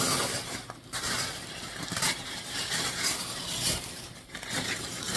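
Tissue paper rustling and crinkling as it is pulled out of a shipping box, with a short click about two seconds in.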